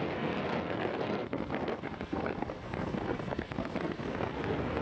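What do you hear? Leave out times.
Strong wind buffeting the microphone over heavy surf breaking and washing up the beach, a loud, constant rushing roar.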